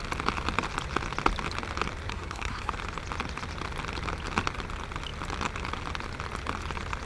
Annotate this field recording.
changed river morphology; strong flow of water has closed the way to the gravel bars